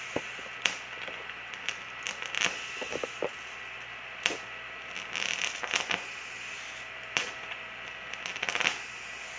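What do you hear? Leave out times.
High-voltage arcs from a flyback transformer driven by a ZVS driver.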